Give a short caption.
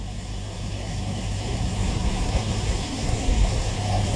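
Background noise of the recitation recording in a pause between verses.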